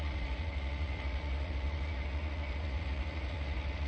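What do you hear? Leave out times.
Distant Boeing 737-800 CFM56 jet engines at taxi idle: a steady drone with several held whining tones over a deep, unsteady rumble.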